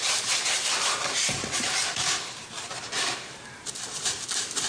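Stiff paintbrush scrubbing paint onto a rigid foam board cutout in quick back-and-forth strokes, about three or four a second. The strokes thin out past the middle and pick up again near the end.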